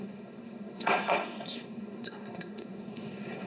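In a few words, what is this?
drinking glass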